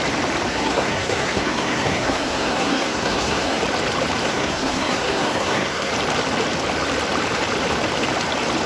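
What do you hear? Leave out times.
Shallow mountain stream running over stones and pebbles, a steady rushing babble of water.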